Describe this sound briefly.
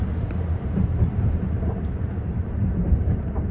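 Heard from inside a Caledonian Sleeper Mark 5 sleeping car: a steady low rumble of the wheels running on the rails, with irregular clicks and knocks.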